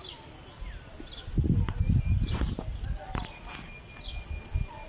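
Small birds chirping in short, high, falling calls. A low rumbling noise comes in about one and a half seconds in and is the loudest part, with a few sharp clicks after it.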